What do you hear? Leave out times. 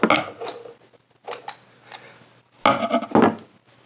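Scissors snipping fishing line to length.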